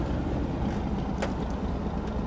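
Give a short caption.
Small fishing boat's engine running at a steady drone, with a few faint clicks.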